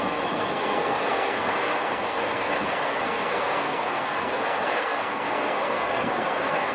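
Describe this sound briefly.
Express train passenger coach running at speed, heard from on board: the steady noise of wheels on the rails, with faint repeated clicks as the wheels pass over rail joints and points.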